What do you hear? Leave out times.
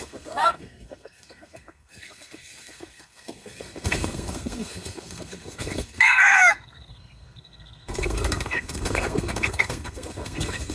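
Red junglefowl roosters.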